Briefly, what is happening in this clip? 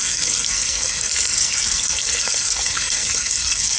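Small forest stream trickling through a tangle of branches and fallen leaves.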